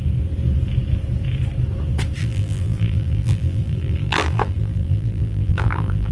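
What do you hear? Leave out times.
A knife cutting through a real apple, giving a few short crisp cracks and taps.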